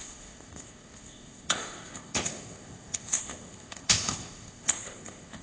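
Key turning in the lock on an aluminium sliding wardrobe door's handle: a series of sharp clicks and knocks, about six in all, starting nearly two seconds in.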